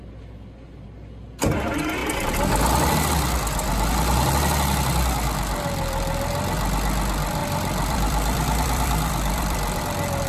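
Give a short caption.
Detroit Diesel 6-71 two-stroke inline-six marine diesel running with its valve cover off.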